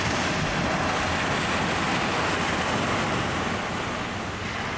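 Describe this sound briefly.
Ocean surf washing in, the noise swelling and fading slowly as the waves come in, with wind rumbling on the microphone.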